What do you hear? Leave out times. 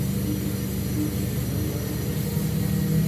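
A steady low mechanical hum that holds level throughout, with no knocks or other events.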